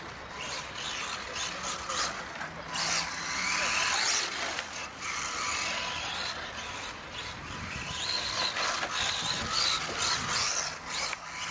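Radio-controlled rally car driving on a dirt course, its motor and drivetrain whining up and down in pitch as it speeds up and slows through the corners, loudest in two spells a few seconds apart.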